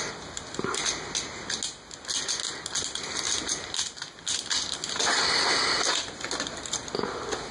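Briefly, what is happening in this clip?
Hard plastic parts of an Excellent Toys Ptolemy robot figure clicking and scraping as a shoulder pad is worked onto a very tight slide joint. Irregular light clicks run throughout.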